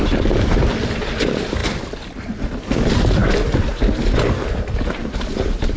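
Wind buffeting the microphone of a bike-mounted camera during a fast mountain-bike descent, under the rumble and rattle of the tyres and bike over dirt, roots and rocks, with several sharp knocks from bumps in the trail.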